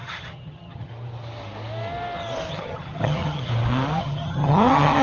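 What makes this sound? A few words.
rally car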